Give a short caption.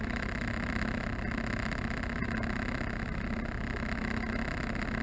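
Small boat's outboard motor running steadily, an even engine hum with no change in speed.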